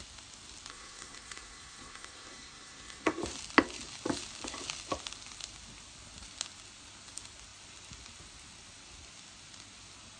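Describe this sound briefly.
Chopped garlic and ginger sizzling in hot oil in a metal frying pan, with a wooden spoon knocking and scraping against the pan in three spells of stirring.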